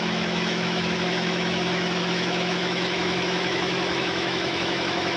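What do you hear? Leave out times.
Sawmill saw running steadily as it cuts a teak log.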